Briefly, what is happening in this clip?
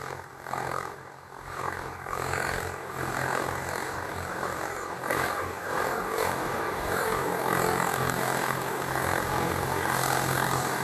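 Swaraj 735 XT tractor's three-cylinder diesel engine running steadily under load while its Garud rotavator churns wet soil.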